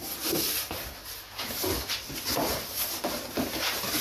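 Cardboard flaps and packing inserts being pulled and scraped out of the top of a shipping box, in a series of irregular rubs and knocks. The loudest come about half a second in and about two and a half seconds in.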